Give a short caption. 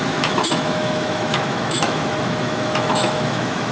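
Jones & Shipman 540 surface grinder running.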